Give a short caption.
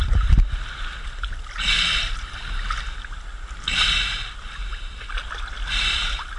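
Seawater sloshing against a floating GoPro HERO 3 Black's waterproof housing as it bobs at the surface.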